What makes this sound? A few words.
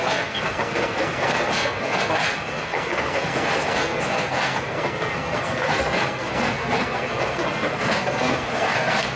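train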